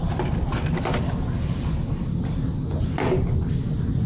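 Three short clicks and knocks of hands handling metal fittings inside an open vending machine, the loudest about three seconds in, over a steady low hum.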